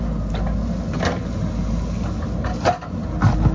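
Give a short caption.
JCB backhoe loader's diesel engine running steadily under load while the backhoe bucket digs into earth and roots. Irregular sharp knocks and scrapes from the bucket break in now and then.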